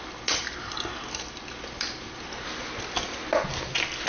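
Close-up eating sounds of noodles being chewed, with a few sharp clicks of forks against bowls and takeout containers, the loudest near the end.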